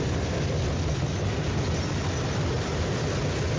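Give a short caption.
Freight train of open hopper cars rolling past on the rails.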